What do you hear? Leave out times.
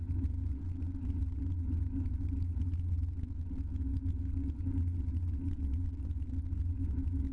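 Steady low rumble of wind buffeting and road vibration picked up by an action camera mounted on a road bike's handlebars while the bike is ridden. It runs unbroken and even, with no distinct events.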